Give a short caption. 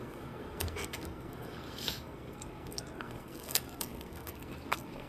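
Close-miked eating: a man biting and chewing food, with many small wet mouth clicks and soft crunches.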